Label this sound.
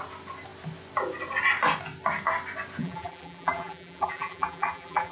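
stylus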